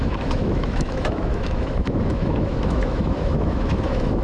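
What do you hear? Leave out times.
Wind buffeting the action camera's microphone and tyres rumbling over a forest trail as a Rockrider XC 900 mountain bike descends at speed, with frequent sharp clicks and rattles from the bike over bumps.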